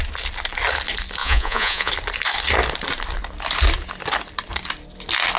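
Foil wrapper of a Magic: The Gathering booster pack crinkling and tearing as it is handled and opened, in irregular crackles.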